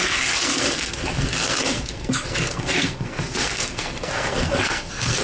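White foam packing and a plastic bag being handled in a cardboard box: irregular rustling and scraping, with a few light knocks.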